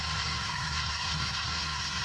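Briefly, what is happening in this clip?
Benchtop milling machine running with a quarter-inch end mill.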